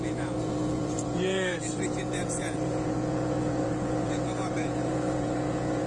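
The motor of a wooden motorboat running steadily under way, holding one even pitch.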